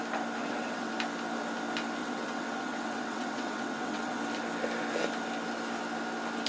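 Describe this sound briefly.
Steady mechanical hum with a constant low tone and a thin higher whine, broken by a few faint light clicks.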